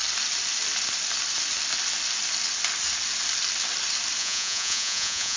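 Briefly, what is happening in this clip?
Raw ground-beef burger patties sizzling steadily in a hot, lightly greased frying pan, a continuous high hiss. This is the searing that gives the patties a crispy crust.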